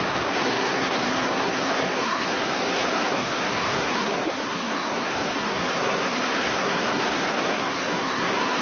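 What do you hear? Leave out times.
Shallow rocky stream rushing and splashing over stones in small cascades, a steady loud wash of water.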